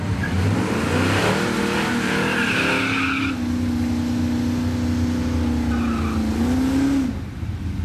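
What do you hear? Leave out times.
Drag car doing a burnout at the starting line.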